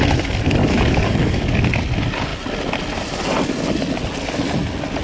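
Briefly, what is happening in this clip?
Full-suspension mountain bike, an Orbea Occam TR M30, riding fast down a dirt forest singletrack: tyres rolling over dirt and leaves, with many short knocks and rattles from the bike going over bumps, under rumbling wind on the camera's microphone.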